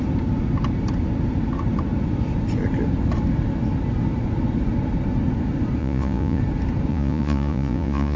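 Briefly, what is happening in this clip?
Pickup truck engine idling, heard as a steady low rumble inside the cab, with a few faint scattered clicks as a charger plug is worked in the dash power outlet.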